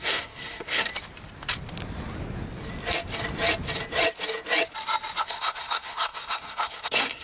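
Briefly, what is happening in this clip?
Bow saw cutting through a log.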